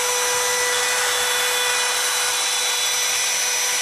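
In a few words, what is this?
router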